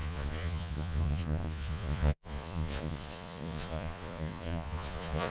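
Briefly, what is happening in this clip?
Wind buffeting the microphone with a steady low rumble, faint voices underneath.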